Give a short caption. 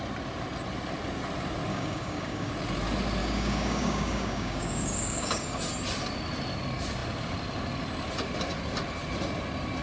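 Peterbilt garbage truck with an Amrep automated side-loader body running and driving between stops, its diesel engine and hydraulics whining up and down as it revs, with air brakes hissing.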